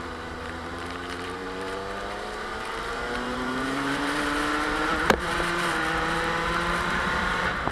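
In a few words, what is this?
kart engine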